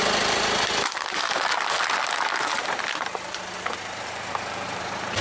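A car engine idling, then about half a second in, thin plastic cups cracking and crunching under a car tyre, with the gel water beads inside spilling and scattering in a quick run of sharp clicks that thins out over a couple of seconds. An engine running starts again abruptly just before the end.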